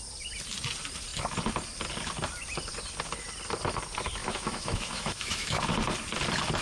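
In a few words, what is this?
falling tree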